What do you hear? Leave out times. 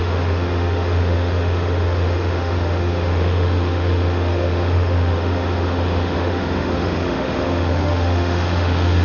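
Bobcat S185 skid-steer loader's diesel engine running steadily at high throttle while manoeuvring under the weight of a heavy boulder raised in its forks.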